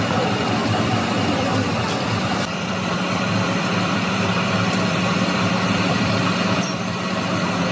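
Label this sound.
lathe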